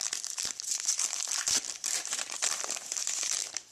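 The wrapper of a 2011 Allen & Ginter trading-card pack being torn open and crinkled by hand: a dense run of sharp crackles that thins out near the end.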